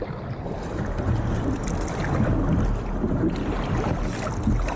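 Kayak paddle strokes splashing in the water and water sloshing against the kayak, with wind buffeting the microphone.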